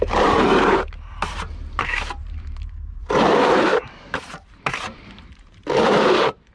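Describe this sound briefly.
Trowel scraping wet render across an insulated wall, about ten long strokes with short pauses between them.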